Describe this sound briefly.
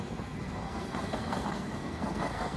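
Freight train's tank cars and covered hoppers rolling past close by.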